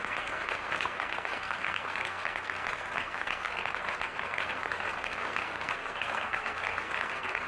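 A banquet audience applauding steadily: many hands clapping together.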